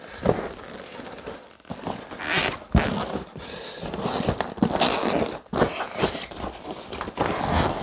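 The deflated vinyl hull of an Intex Explorer K2 inflatable canoe rustling and crinkling as it is smoothed out and laid flat by hand, with a few soft thumps.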